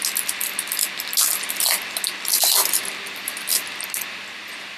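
Baseball cards being flipped through and handled: a run of irregular crisp flicks and papery rustles that thins out after about three seconds.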